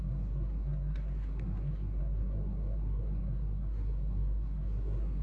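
Steady electrical mains hum, a low buzz with many overtones, the loudest sound throughout. A few faint clicks come through it about one to one and a half seconds in.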